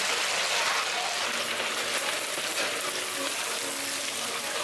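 Battered chicken pieces deep-frying in a large vat of hot oil, with a steady sizzle.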